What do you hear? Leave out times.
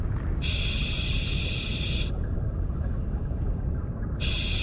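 Steady low rushing rumble of river current heard underwater.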